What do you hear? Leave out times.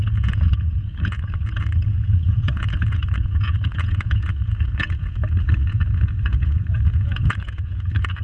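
Pedal go-kart rolling over the track, picked up through a camera mounted on its frame: a steady, loud low rumble with many small rattles and clicks.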